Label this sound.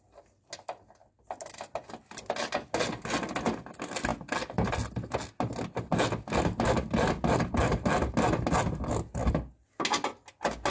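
ratchet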